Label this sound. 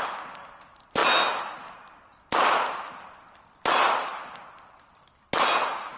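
pistol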